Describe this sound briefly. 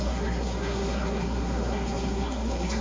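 Aquarium sponge filters bubbling steadily as air rises through their lift tubes, over a constant low hum.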